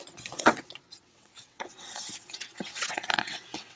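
Pages of a ring-binder junk journal being turned by hand: paper rustling and brushing, with a few soft taps of paper against the binder.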